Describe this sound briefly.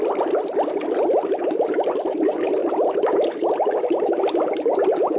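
Aquarium water bubbling steadily: a dense, even stream of tiny bubble pops with no change.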